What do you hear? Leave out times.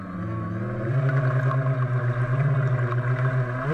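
Turnigy 2822 1400kV brushless outrunner motors of an RC boat running, picked up by a camera mounted on the boat.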